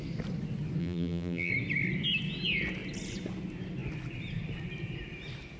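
Forest birds calling: a run of quick, arching chirps about one and a half seconds in, with fainter calls after. Beneath them is the low crunch of footsteps on a red volcanic-scoria path.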